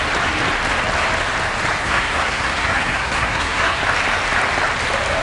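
Concert-hall audience applauding steadily at the end of a performance.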